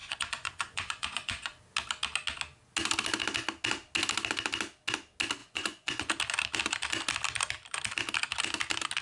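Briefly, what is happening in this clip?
Keychron K2 V2 metal-frame mechanical keyboard being typed on: Gateron red switches under ABS keycaps clacking in quick, irregular runs with short pauses between them, with a slightly high-pitched sound from the keycaps.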